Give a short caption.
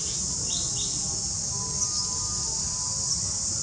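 Steady high-pitched insect drone with many short bird chirps over it, coming in small clusters.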